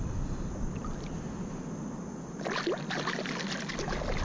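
Water splashing beside a kayak, starting suddenly about two and a half seconds in with a sharp splash, then a second or so of lighter sloshing.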